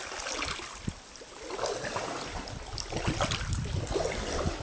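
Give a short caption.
Sea kayak paddle dipping and pulling through calm sea water, with irregular splashes and water dripping and trickling off the blades. A low rumble of wind on the microphone runs underneath.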